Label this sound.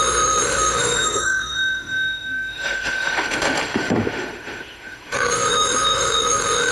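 telephone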